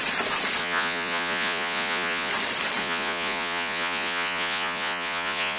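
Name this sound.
rain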